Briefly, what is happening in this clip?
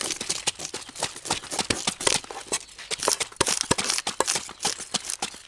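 Cleaver blade scraping the scales off a large fish on a wooden chopping block: rapid, irregular scratchy strokes with crisp clicks as the scales flick off.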